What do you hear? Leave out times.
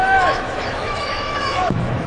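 Arena crowd murmuring with scattered calls and whistles.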